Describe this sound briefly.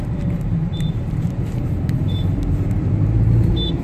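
Suzuki hatchback driving along, heard from inside the cabin.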